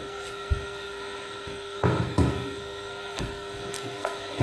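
Several light knocks and taps of a smartphone and its cardboard box being handled on a table, the sharpest about two seconds in, over a steady faint hum.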